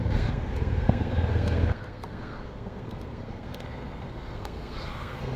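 Motorcycle engine running with a steady low rumble; about two seconds in the sound drops abruptly to a quieter low noise.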